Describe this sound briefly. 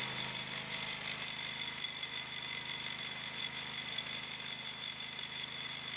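Handheld electric breaker hammer chipping steadily into a hard, heavily reinforced concrete pillar, with a portable generator running behind it to power the tool.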